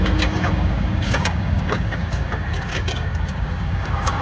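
Irregular light clicks and taps of a wiring loom and its plastic connectors being handled and fed through a van's door panel, over a steady low rumble.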